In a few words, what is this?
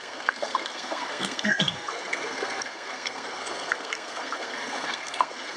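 stream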